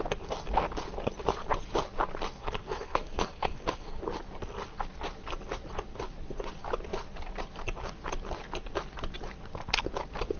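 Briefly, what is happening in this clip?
Close-miked chewing and mouth sounds of someone eating egg fried rice, with occasional sharp clicks and scrapes of a metal spoon against a steel wok.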